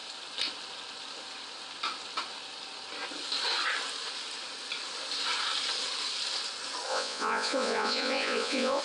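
Mutton pieces frying and sizzling in hot oil with sliced onions, with a steady hiss, while a spatula stirs them and knocks against the pan with an occasional sharp click.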